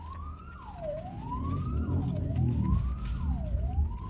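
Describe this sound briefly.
An emergency vehicle's siren wailing.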